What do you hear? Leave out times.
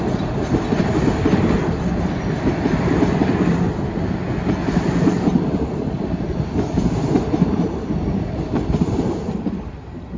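Toronto Rocket subway trains passing close by on open track: wheels running and clacking over the rails, with high-pitched wheel squeal that comes and goes.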